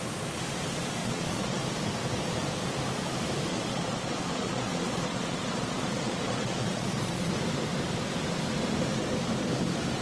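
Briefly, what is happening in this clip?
Pressure-washer jet spraying water onto a car's alloy wheel and tyre, rinsing off iron-remover that has turned purple on the rim.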